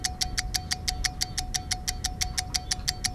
Unnamed Road, Malton, UK - pocket watch ticking ...
pocket watch ticking ... a rotary pocket skeleton watch ticking ... jrf contact mics attached to shell to olympus ls 14 ...